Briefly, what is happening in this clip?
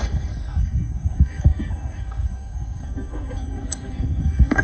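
Low rumbling handling noise on a handheld microphone with a few faint clicks and taps while a small fishing jig is taken off the line and handled.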